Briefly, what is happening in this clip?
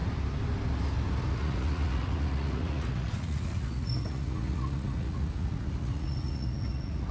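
Steady street traffic: motorbikes and other vehicles running past on a city road, a continuous low hum of engines and tyres.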